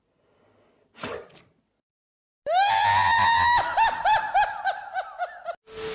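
A short breathy noise, then a loud, high-pitched scream with a wavering, trembling pitch lasting about three seconds. It is followed near the end by a brief burst of static hiss with a steady tone running through it, which cuts off abruptly.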